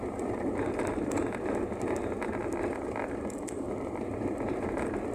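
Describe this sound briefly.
Steady road noise of a vehicle riding over a rough dirt track: tyre rumble and rattling, with scattered small knocks from bumps and gravel.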